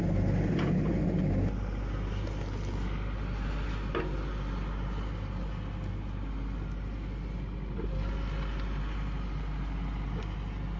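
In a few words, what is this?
excavator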